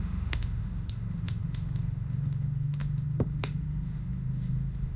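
Wood fire crackling, with about a dozen sharp, irregular pops over a steady low drone.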